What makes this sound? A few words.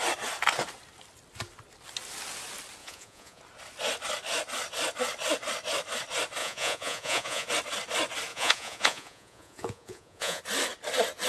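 bow saw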